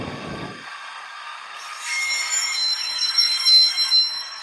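Freight train wheels squealing as a Class 66-hauled rake of box wagons rolls slowly by. Several high-pitched squeals start about two seconds in and swell and fade, loudest near the four-second mark.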